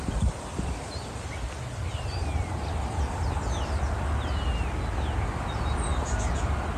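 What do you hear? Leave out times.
A hi-rail track inspection truck running along the rail line toward the crossing, its low rumble of engine and wheels growing steadily louder. Birds call with many short falling whistles over it.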